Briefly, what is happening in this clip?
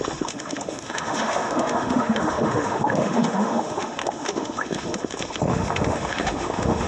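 Underwater sound on a coral reef: a constant crackle of sharp clicks, with swells of rushing water noise now and then.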